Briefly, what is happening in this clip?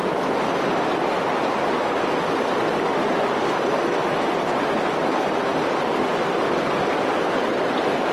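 A small mountain stream rushing and splashing over rocks in a small cascade, a steady, unbroken sound of running water.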